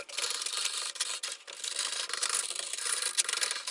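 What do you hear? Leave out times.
Nuts and washers being tightened along steel M12 threaded rod with a wrench.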